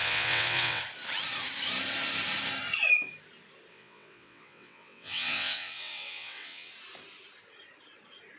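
Electric drill boring out the stripped spark-plug hole of a Honda CD 70 aluminium cylinder head to take a plug bush. It runs for about three seconds, easing briefly after the first second, then winds down; a second, shorter burst about five seconds in is followed by a falling whine as the drill spins down.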